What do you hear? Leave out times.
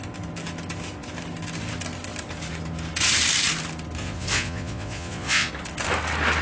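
Dry linguine noodles and their packaging being handled, with many small clicks and crinkles and a few louder rustles.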